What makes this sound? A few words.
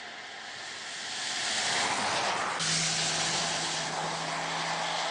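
electric car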